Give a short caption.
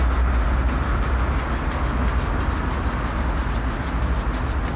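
A wooden-backed shoe brush scrubbed briskly back and forth over a polished black leather shoe, buffing the wax: a continuous run of quick rubbing strokes.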